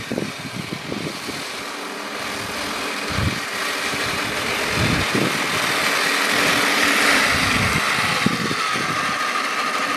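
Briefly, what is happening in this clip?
3D-printed radio-controlled model T-34 tank driving through grass.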